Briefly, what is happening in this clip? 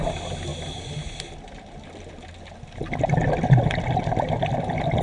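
Scuba diver's exhaled bubbles gurgling and rumbling past the microphone underwater, in two long bursts with a quieter gap between them. This is the sound of the diver's breathing cycle.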